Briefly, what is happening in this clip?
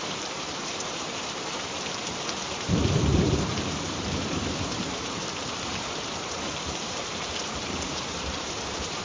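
Heavy rain falling steadily.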